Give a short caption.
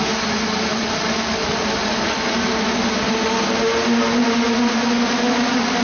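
Enterprise passenger train, a 201 class diesel locomotive and its coaches, running past the platform: a loud steady drone with the rumble of wheels on the rails.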